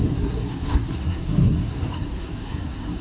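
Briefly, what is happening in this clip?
Rolling thunder.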